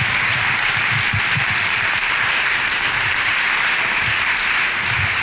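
Live audience applauding steadily at the close of a talk.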